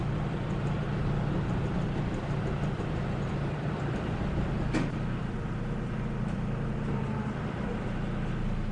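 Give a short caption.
Tractor-driven Faresin feed mixer wagon running steadily as it unloads feed.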